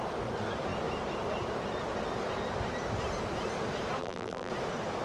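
Rough, storm-driven surf breaking and washing in, a steady unbroken rush of noise.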